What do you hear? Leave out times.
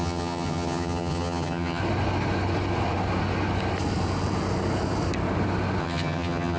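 Steady low hum and rumble of background noise, with a few faint high ticks scattered through it.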